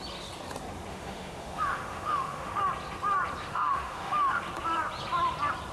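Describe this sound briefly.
A bird calling repeatedly.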